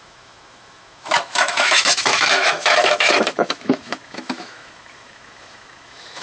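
Handling noise: a dense flurry of short clicks and rustles starting about a second in and lasting about three seconds, then dying away.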